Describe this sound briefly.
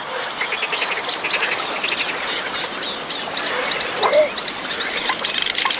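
Great reed warblers singing in a reed bed.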